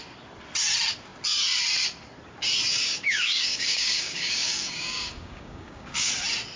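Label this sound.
mockingbird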